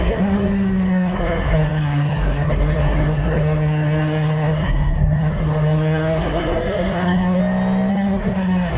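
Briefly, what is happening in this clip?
Porsche 911 GT3 R's naturally aspirated flat-six engine heard from inside the cockpit, its pitch climbing and falling again and again as the car accelerates, shifts gears and slows.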